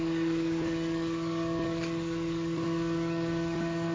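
Hydraulic metal baler's power unit, its electric motor and hydraulic pump, running with a steady hum.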